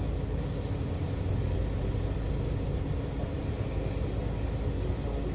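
Steady low rumble of vehicle noise, even throughout with a few faint steady tones in it.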